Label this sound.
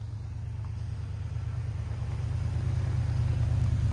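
truck engine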